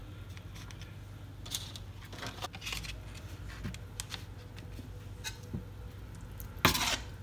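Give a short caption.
Dry, oven-ready lasagne sheets being laid by hand into a ceramic baking dish: light taps and clicks of the stiff pasta against the dish.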